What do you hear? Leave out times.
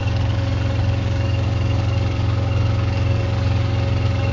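An engine running steadily at idle: a constant low drone with a faint steady whine above it, unchanging throughout.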